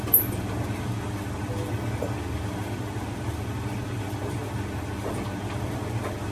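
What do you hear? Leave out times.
A Bosch front-loading washing machine running with a steady low hum, the machine that will not go into its spin.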